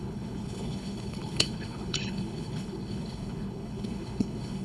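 A metal fork cutting down through a slice of moist cake and knocking against the plate: one sharp clink about one and a half seconds in, a fainter one about half a second later and a small tick near the end, over a faint steady room hum.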